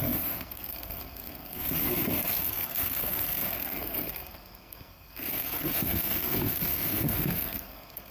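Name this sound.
plastic bag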